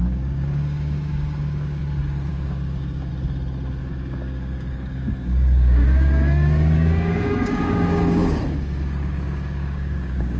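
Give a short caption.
Moskvich 407's four-cylinder engine revved repeatedly under load as the car tries to pull out of deep snow, its driven rear wheel spinning.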